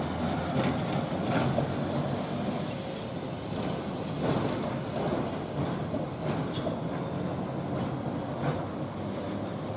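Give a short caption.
Vintage electric streetcar No. 4533 rumbling along its track, its wheels clicking over the rail joints.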